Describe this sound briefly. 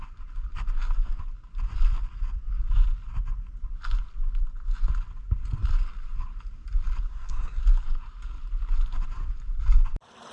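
Irregular thuds and rustles of footsteps and camera handling while walking through forest leaf litter.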